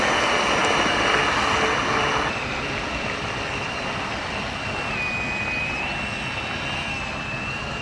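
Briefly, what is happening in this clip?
Radio-controlled model sports boat's motor running at speed with a high, steady whine.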